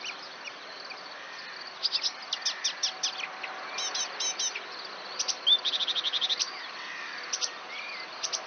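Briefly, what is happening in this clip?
Dawn chorus of small songbirds: many short chirps and whistled phrases.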